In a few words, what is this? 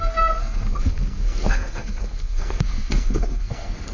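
bicycle brakes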